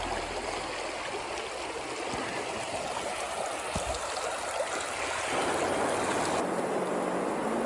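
Bitterroot River water running over shallow riffles, a steady rush that steps up slightly about five and a half seconds in.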